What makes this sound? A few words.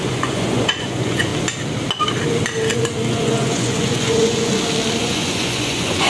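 frying pan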